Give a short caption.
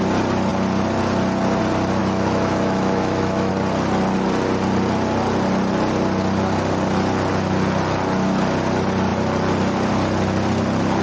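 Airboat-320 SE airboat's engine and propeller running loud at a steady, unchanging speed.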